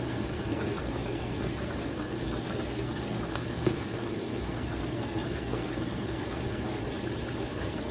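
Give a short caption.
Flour-coated summer squash pieces deep-frying in hot oil in a cast iron skillet: steady sizzling and bubbling with many fine crackles.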